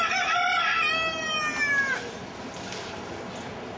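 A rooster crowing once: a single loud call of about two seconds whose pitch drops at the end.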